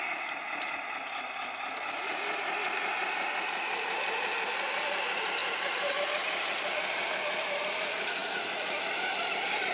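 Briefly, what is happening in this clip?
A custom 1/14-scale electric RC semi truck on six rubber tracks is driving. Its brushed motors and transmissions give a geared whine that wavers in pitch as the throttle changes, along with the rattle of the tracks.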